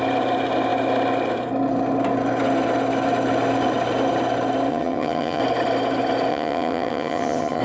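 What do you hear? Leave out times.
Drill press running with a 1-1/8-inch Forstner bit boring into a thick wooden post: a steady motor hum under the noise of the bit cutting, removing the waste for a large through mortise.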